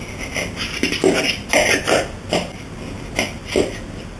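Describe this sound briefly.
Hard plastic clicks and knocks with light rustling as a battery LED camping lantern is handled and turned in the hands.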